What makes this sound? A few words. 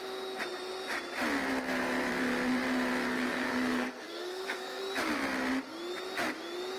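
blender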